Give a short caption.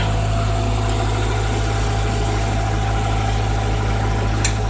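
Truck engine idling steadily, with a handful of short sharp metal clicks from a wrench working the nuts on the pole's anchor bolts.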